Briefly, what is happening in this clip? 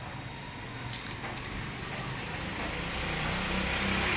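Crispy deep-fried pork intestine crackling in a few sharp snaps as it is torn apart by hand.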